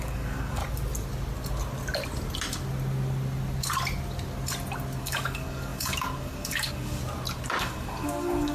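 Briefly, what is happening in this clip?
Irregular small splashes and drips of water as a rat-shaped wake bait is pulled across the surface of a water-filled plastic tub, with a steady low hum underneath.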